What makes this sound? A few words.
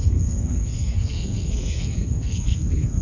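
insects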